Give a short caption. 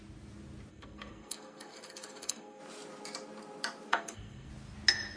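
Small metal clicks and ticks of a square-socket wrench working the square-head collar screw on a lathe taper attachment.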